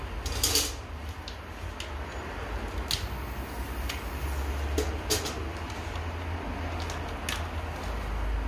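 Kitchen handling noises: several sharp clicks and knocks at irregular intervals over a steady low rumble.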